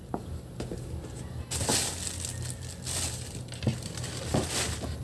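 Plastic parcel mailer bag crinkling and rustling as it is handled, starting about one and a half seconds in, with a few light knocks, the sharpest about four and a half seconds in.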